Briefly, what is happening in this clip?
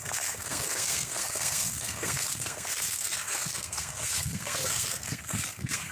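Lake water lapping and splashing in the shallows at the shoreline, with gusty wind rumbling on the microphone.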